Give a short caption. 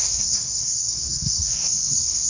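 Steady, high-pitched buzzing chorus of insects from the forest, unbroken throughout.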